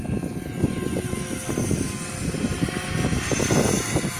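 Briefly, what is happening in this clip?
Align T-Rex 500 electric RC helicopter flying 3D aerobatics: the motor and rotor whine rises and falls in pitch as the blades load and unload, with wind noise on the microphone underneath.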